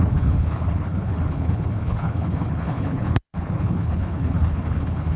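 Car driving on a wet road, heard from inside the cabin: a steady low rumble of engine and tyre noise. About three and a half seconds in there is a click and the sound cuts out for a split second before the rumble resumes.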